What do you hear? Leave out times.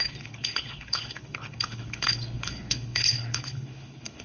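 Utensil clinking and scraping against a stainless steel bowl while kasundi is spread over cut guava pieces.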